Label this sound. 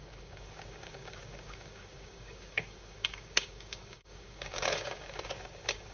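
marker cap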